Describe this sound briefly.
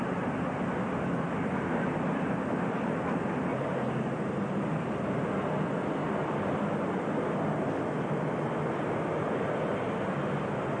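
Jet airliner engine noise from four-engined airliners, a Boeing 747 and a Boeing 707, moving on the airfield. It is heard as a steady, even noise that does not rise or fall.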